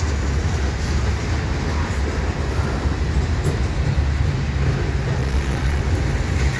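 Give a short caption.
Freight train cars rolling steadily across a railway bridge with a continuous low rumble, and cars driving past on wet pavement.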